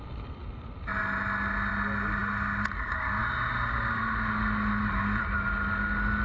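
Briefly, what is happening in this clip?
Motorcycle riding at road speed: engine and wind noise.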